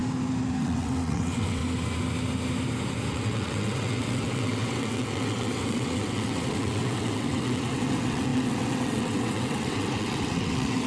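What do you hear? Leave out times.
LiuGong 4160D motor grader's 160 hp Ashok Leyland diesel engine running steadily under load as the grader blades soil, growing slightly louder as the machine comes close.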